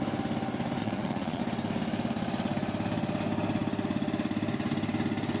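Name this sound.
locomotive engine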